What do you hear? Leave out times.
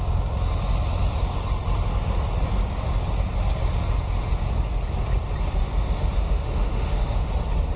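Classic car engines idling and moving off slowly, a steady low engine rumble, with people talking in the background.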